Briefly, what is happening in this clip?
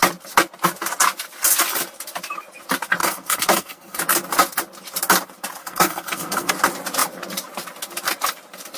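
Ceiling panels being pried and pulled down by hand: a steady run of irregular cracks, snaps and knocks as the cladding breaks away from the joists.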